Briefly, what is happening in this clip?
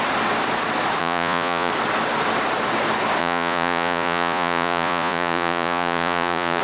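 Steady, even rushing noise with no distinct knocks, clanks or voices.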